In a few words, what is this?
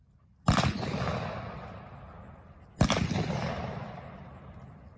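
revolver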